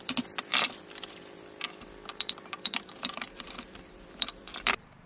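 Hand chisel driven by hand pressure into a mortise in a wooden block: an irregular run of sharp clicks and cracks as the blade shears and levers out the wood fibres, with one longer rasping cut about half a second in. The clicking stops abruptly about four and a half seconds in.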